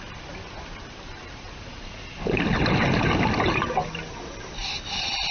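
Scuba breathing heard underwater through the regulator: about two seconds in, a bubbling exhalation of about a second and a half, then a steady hissing inhalation through the regulator starting about a second later.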